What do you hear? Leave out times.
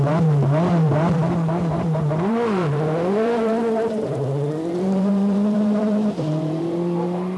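Peugeot 206 WRC's turbocharged 2.0-litre four-cylinder rally engine driven hard on gravel.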